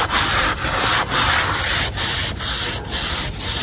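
Hand sanding with sandpaper on the mahogany-veneered key cover of a piano, stripping the old black finish. Steady back-and-forth strokes, about two a second.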